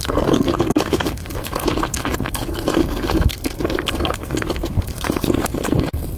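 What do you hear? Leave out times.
Close-miked wet, sticky tearing and squishing of cooked chicken meat being pulled apart by hand, with crackling lettuce and chewing mixed in.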